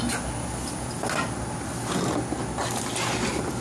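Handling noises: a few short knocks and clatters of things being moved about as a plastic gallon jug of gear oil is picked up, the loudest about a second in, over a low steady hum.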